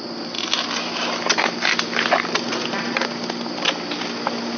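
Irregular crinkling and crackling with sharp clicks, starting about half a second in and busiest in the middle, over a steady high-pitched insect drone. It cuts off suddenly just before the end.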